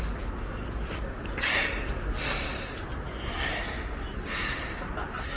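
A person breathing hard, about one breath a second, with a steady low wind rumble on the microphone.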